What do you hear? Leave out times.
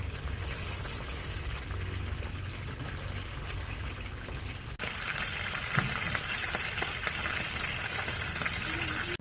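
Fish pieces sizzling as they fry in hot oil in a pan.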